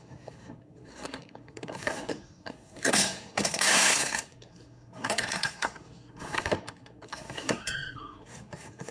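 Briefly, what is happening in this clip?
Irregular clicks, knocks and clatter of hard plastic from a toy garbage truck and its toy wheelie bins being handled and moved on a wooden floor.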